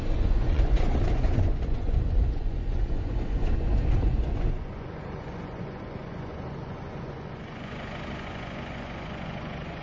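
Jeep running: a heavy, uneven low rumble for the first half, then a sudden drop about halfway through to a steadier, quieter run.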